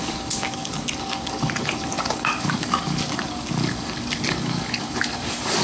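Cats crunching dry treats: faint, irregular crunching clicks, with one sharper click about two and a half seconds in.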